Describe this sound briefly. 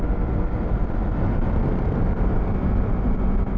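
Yamaha MT-25's parallel-twin engine running at a steady cruise, heard from the rider's seat with wind and road rumble on the helmet microphone.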